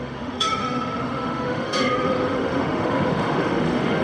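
Low-floor tram pulling into a stop, its running gear rumbling with a steady whine. Two ringing bell dings come about a second and a half apart, the first under a second in.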